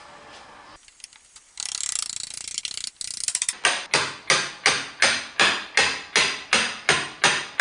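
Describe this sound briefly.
Hands working a wiring harness and its plastic connectors on a plastic heater box: scattered clicks, knocks and rustling of wires.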